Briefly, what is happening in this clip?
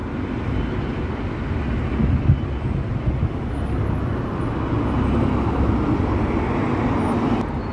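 Road traffic: red London double-decker buses and cars driving past, steady and unbroken.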